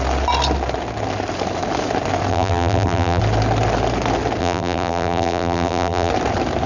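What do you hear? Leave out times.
Rainwater being scooped from a metal pan with a steel cup and poured into plastic bottles, heard as a steady splashing liquid noise.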